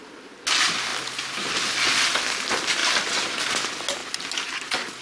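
Crunching and rustling of dry leaf litter and saw-palmetto fronds as someone walks through scrub woods, a dense crackle with sharp snaps. It starts abruptly less than a second in.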